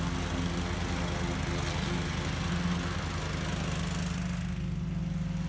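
Countax Rider 30-inch ride-on mower running steadily. About four and a half seconds in, the high hiss falls away, leaving the engine's low, even hum.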